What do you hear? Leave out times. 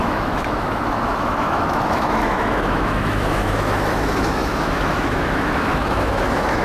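Road traffic noise: cars going by.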